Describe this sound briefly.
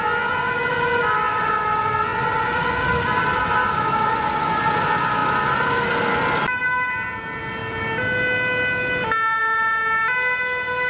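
Paris fire brigade two-tone siren, the 'pin-pon' switching steadily back and forth between two notes, over the hum of city traffic. The background changes abruptly a few times where shots are cut together.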